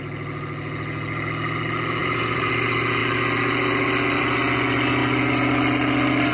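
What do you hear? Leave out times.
1928 Plymouth gasoline locomotive's engine running as it hauls a narrow gauge passenger train toward and past, growing steadily louder.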